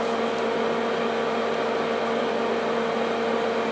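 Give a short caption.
Steady hum and whir of the powered-up Denford Orac CNC lathe standing idle, its spindle stopped.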